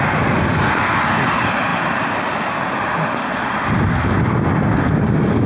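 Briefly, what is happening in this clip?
Wind rushing over the microphone of a moving bicycle, with a steady hiss of road noise.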